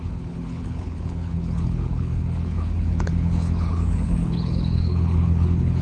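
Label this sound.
engine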